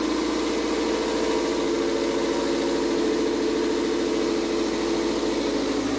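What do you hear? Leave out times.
Toyota MR-S's 1.8-litre 1ZZ-FE four-cylinder engine idling steadily, freshly started after a valve (tappet) cover and gasket replacement.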